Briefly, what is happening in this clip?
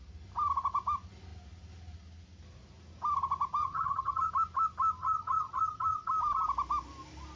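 Zebra dove (perkutut) cooing loudly.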